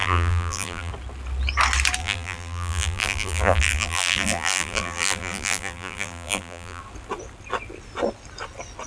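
A fresh lettuce leaf being torn by hand, then close-up chewing and crunching of a mouthful of lettuce with braised pork. Many sharp crunches come thick from about one and a half seconds in and thin out over the last few seconds.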